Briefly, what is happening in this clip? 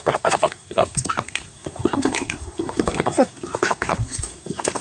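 Domestic chickens clucking softly in a series of short, separate calls.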